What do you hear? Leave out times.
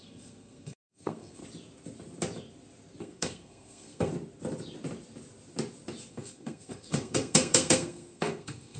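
Metal baking tray knocking and rattling against a stone countertop as pizza dough is pressed and stretched into it by hand. The knocks come irregularly, with two busy stretches of rapid clattering.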